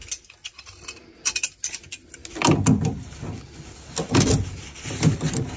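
Scattered clicks, knocks and light rattles of a pair of grips and other hand tools being handled against the internals of an open combi boiler, as the grips are worked onto the old hot water sensor.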